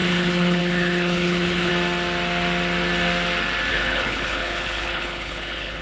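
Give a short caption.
Electric radio-controlled scale Bo-105 helicopter with a Hacker 12S motor flying overhead.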